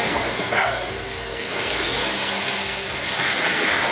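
Steady wind and wash of the sea at the shoreline, with a brief short sound about a second in.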